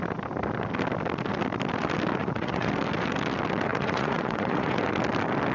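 Steady rushing noise: wind buffeting the microphone over the roar of Seljalandsfoss waterfall, with small irregular crackles.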